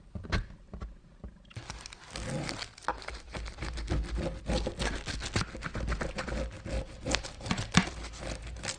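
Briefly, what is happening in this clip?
A sharp knock as a cardboard pizza box is handled.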